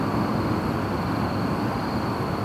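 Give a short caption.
Steady outdoor background noise at night: a low rumble and hiss with a faint hum and no distinct bangs. The distant fireworks make no audible report here.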